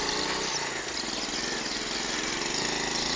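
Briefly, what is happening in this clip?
A vehicle engine running.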